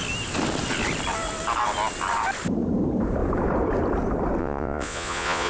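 American flamingos calling: a few short honking calls over a soft wash of outdoor ambience.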